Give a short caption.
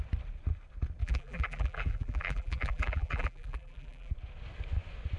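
Mountain bike descending rough dirt singletrack: a steady low rumble of wind on a helmet-camera microphone.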